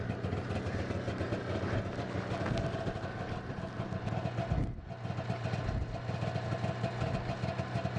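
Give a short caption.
Gas-powered ice auger engine running at a steady idle.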